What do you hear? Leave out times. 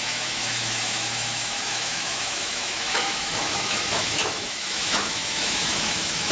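Sawmill band saw line running.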